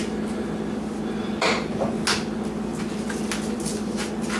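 Small kitchen clicks and knocks of utensils or containers handled over a mixing bowl: one sharp click about one and a half seconds in, a smaller one just after, then a few faint ticks, over a steady low hum.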